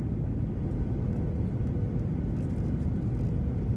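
Steady cabin noise of a Boeing 737's CFM56 turbofan engines and rushing airflow during the landing approach, heard from a window seat over the wing: an even low rumble with a faint steady hum.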